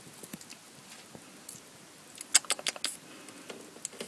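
Mountain horned dragon chewing a pachnoda beetle grub: soft, wet clicks of its jaws, in a quick cluster about two and a half seconds in and a few more near the end.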